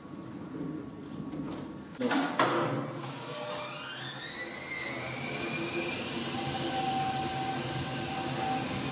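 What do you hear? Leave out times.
A KONE EcoDisc gearless lift machine and its car: several sharp clunks and clicks from the lift equipment.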